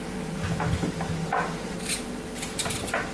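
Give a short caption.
Kitchen knife cutting raw potato held in the hand, with the chunks falling into a plastic bowl: a string of short, crisp cuts and soft knocks at an uneven pace.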